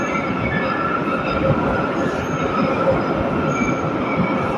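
Moscow Metro subway train pulling into an underground station, a steady rumble of wheels on rails with a thin wheel squeal over it.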